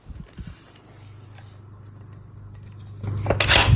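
Bolt of a Diana Mauser K98 PCP air rifle being worked: a couple of light clicks, then, near the end, a quick run of sharp metallic clacks and scraping as the bolt is opened and drawn back.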